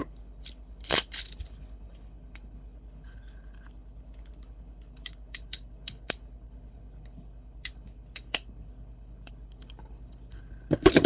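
Sharp metal clicks and snips of an RJ45 crimping tool being worked by hand while trimming Ethernet cable wires, in small clusters. A louder clatter comes just before the end.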